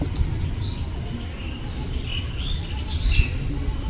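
Small birds chirping, a handful of short high calls clustered from about a second to three and a half seconds in, over a low steady rumble.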